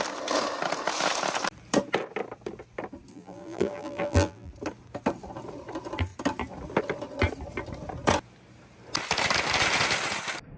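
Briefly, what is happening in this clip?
Many glass marbles rolling and clattering down a perforated wooden board, clicking against the wood and against each other in a dense rattle.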